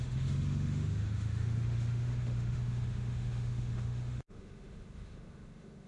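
A vehicle engine running steadily as it tows a boat on its trailer up a concrete ramp. The engine sound stops abruptly about four seconds in, leaving a quieter steady hum.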